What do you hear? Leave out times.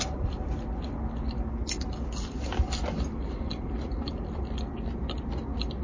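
A person chewing and biting into a fast-food fried fish sandwich, with scattered short clicks of eating over a steady low hum.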